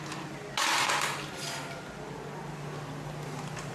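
A sharp clatter of hard plastic parts being handled and knocked together, a little under a second in, fading quickly into faint rustling handling noise.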